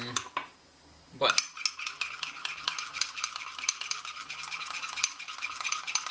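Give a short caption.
Metal utensil rapidly stirring a thick oat batter in a glass mug, with fast clinks against the glass.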